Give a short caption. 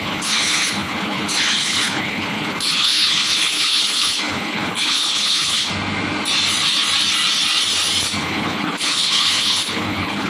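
Steel knife blade ground on a motor-driven grinding wheel, giving a rasping hiss under a low machine hum.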